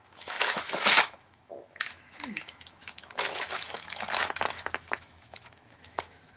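Cardboard fruit-bar box and its packaging crinkling and rustling as they are handled, loudest about half a second in, then lighter scattered crackles.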